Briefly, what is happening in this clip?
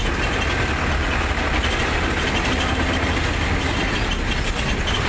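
Bus being driven, heard from inside the driver's cab: the engine and road noise run steadily.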